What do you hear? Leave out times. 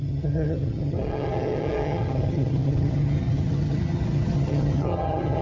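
Norfolk Southern diesel freight locomotives approaching with a deep engine rumble, the lead unit sounding its air horn as a chord of several notes.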